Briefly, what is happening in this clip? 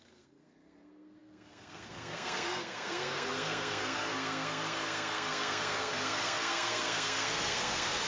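Supercharged 700-plus cubic inch Chev big-block V8 in an old Ford F100 doing a burnout, the engine revving up and down without let-up with the rear tyres spinning.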